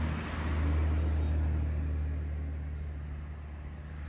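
A vehicle engine running with a steady low hum under wind and road noise. The noise dies away from about two seconds in, as the vehicle slows.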